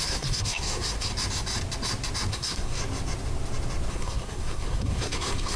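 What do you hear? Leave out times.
A charcoal stick scratching across medium-surface drawing paper in quick, repeated hatching strokes. The strokes come in runs with short pauses.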